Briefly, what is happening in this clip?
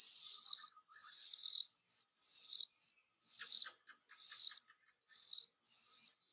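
Oriental magpie-robin calling.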